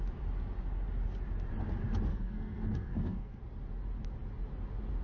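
Steady road and wind noise of a car driving at highway speed, heard from inside the car as a constant low rumble and hiss.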